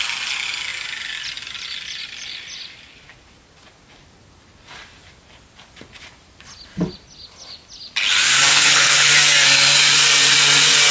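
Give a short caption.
Handheld electric power tool sanding wood: its motor winds down with a falling whine after being switched off.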